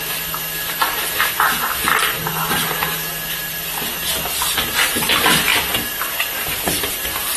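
A Hungarian vizsla playing with a knotted rope toy on a tiled floor: scattered soft knocks and clicks of claws and toy on the tiles. A low steady hum comes in twice in the first half.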